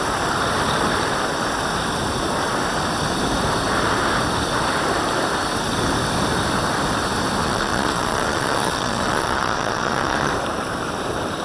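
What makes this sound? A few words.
mountainboard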